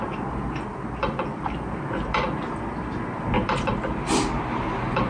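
Scattered soft clicks and taps of a spoon against a glass sauce bowl and plate as food is handled, with a brief rustle about four seconds in.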